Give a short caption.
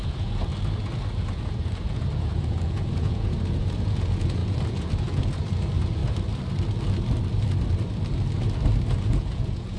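Car interior noise while driving in the rain: a steady low road and engine rumble with rain on the car body, and a few brief louder bumps.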